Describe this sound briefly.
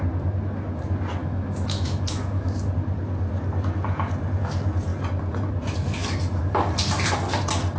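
Handling noises of a tubular tyre being worked onto a carbon rim lined with gluing tape: scattered rubbing, scuffing and small clicks, with the crinkle of the tape's plastic backing.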